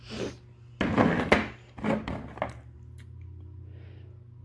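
Clear plastic model-train display cases being handled: a sudden clatter and scrape of plastic about a second in, a second, shorter one around two seconds, then a few light clicks.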